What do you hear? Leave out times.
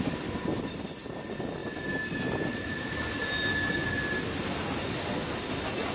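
Freight-car wheels squealing on a sharp curve.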